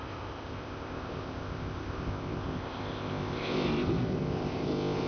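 Sea surf breaking on a rocky shore, with wind buffeting the microphone; a wave crashes louder against the rocks about four seconds in.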